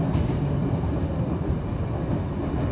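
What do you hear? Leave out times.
Trensurb electric commuter train running at speed, heard on board: a steady rumble of wheels on rail, with a few sharp clacks from the wheels.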